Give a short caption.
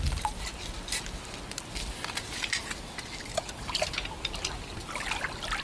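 Shallow lake water splashing and trickling as a trap set and its stake rod are pulled up out of it, with scattered clinks and knocks of metal.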